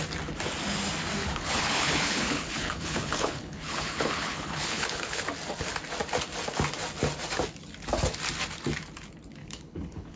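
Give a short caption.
Cardboard box and polystyrene foam packing rustling and scraping as an espresso machine is slid out of its box, with plastic wrapping crinkling and small knocks.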